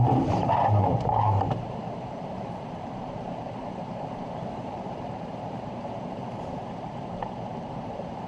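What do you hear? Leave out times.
Dry grass and willow branches rustling and scraping against a canoe as it is hauled along a riverbank, in loud clattering spells over a steady rushing noise.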